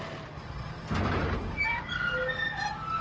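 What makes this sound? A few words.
backhoe loader engine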